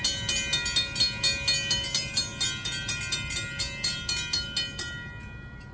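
Railroad grade-crossing warning bell ringing rapidly, about four strikes a second, then cutting off suddenly about four and a half seconds in, leaving a low background rumble.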